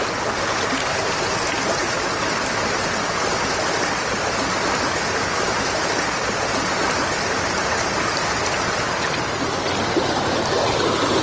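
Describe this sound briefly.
Shallow stream running over stones.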